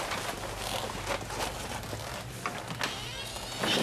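Low room hum with a few faint clicks, then one sharp click about two and a half seconds in as a door latch is worked. Rustling noise swells near the end as the door is opened.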